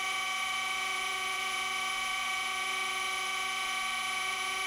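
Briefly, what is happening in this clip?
Surface grinder wheel grinding the outside diameter of a hardened steel drill bushing, about 62 Rockwell, while electric centers spin the bushing on a mandrel. It is a steady machine whine with several held tones and no change in pitch or level.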